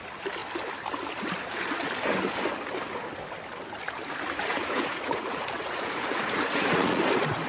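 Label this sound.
ocean waves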